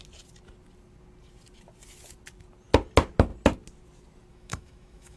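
A clear hard-plastic card case knocked against a tabletop four times in quick succession, then once more about a second later.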